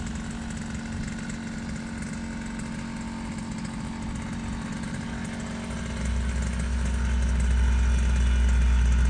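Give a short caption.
Yamaha FS1-E moped's 49 cc two-stroke single-cylinder engine idling steadily, with no revving.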